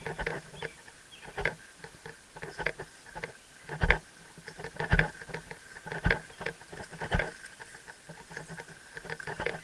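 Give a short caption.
Helmet camera rattling and clicking against the rider's helmet, jostled by the walking horse's movement: many quick, irregular clicks in clusters.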